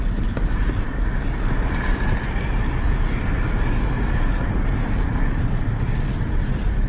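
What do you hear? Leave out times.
Steady low rumble of wind and tyre noise from a bicycle riding along a paved city bike lane, with road traffic alongside.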